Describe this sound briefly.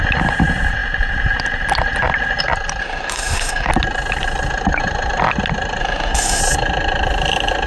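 uWAVE underwater acoustic modems communicating, heard underwater.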